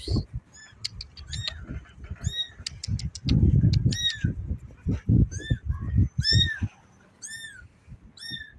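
Very young calico kitten mewing over and over: short, high-pitched cries that rise and fall, about nine of them roughly a second apart. Low thuds and rumble come through the middle of the stretch.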